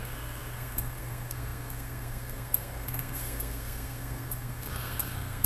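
A few faint computer keyboard and mouse clicks, including mouse-wheel scrolling, over a steady low hum.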